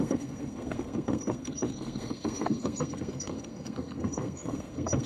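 Loaded metal wheelbarrow rolling over cobblestones, its wheel, tray and cardboard-boxed load clattering with irregular knocks.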